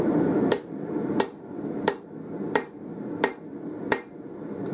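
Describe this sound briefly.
Steady low rushing of the forge heating the bar.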